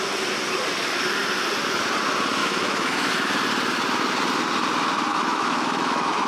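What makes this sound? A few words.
ambient noise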